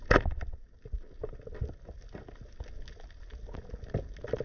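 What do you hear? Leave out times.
Underwater sound through a diving camera's housing.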